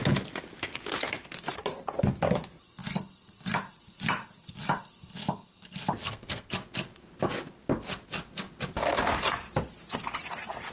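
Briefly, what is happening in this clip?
Kitchen handling sounds.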